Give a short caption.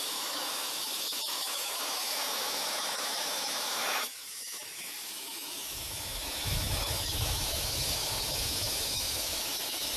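Sandblast gun blasting grit at a wheel's metal rim: a loud, steady hiss of air and abrasive.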